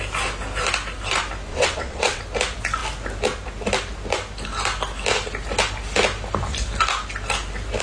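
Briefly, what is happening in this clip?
Crunching and cracking of a brittle frozen sheet of passion fruit pulp and seeds as it is bitten and snapped apart by hand, sharp cracks following one another in quick succession.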